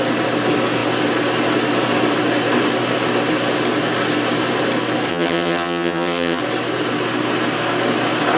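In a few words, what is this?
file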